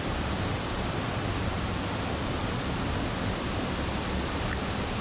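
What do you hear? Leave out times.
Water of an underground waterfall in a cave stream, rushing loudly and steadily.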